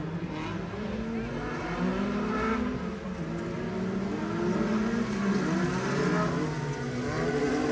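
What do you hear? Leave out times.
Several stock cars racing on a dirt oval, their engines revving up and falling back over and over as they accelerate and lift for the turns, many engine notes overlapping.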